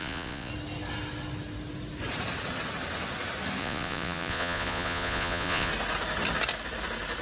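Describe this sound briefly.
A lathe turning a cast aluminium ceiling-fan motor cover, with sharp metal clinks and a steady hum.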